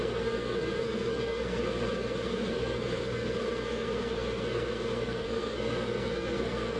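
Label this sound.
metal lathe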